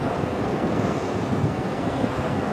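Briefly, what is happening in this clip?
Steady wind noise on the microphone and surf washing on a rocky shore, with a passenger train running along the coastal railway under it.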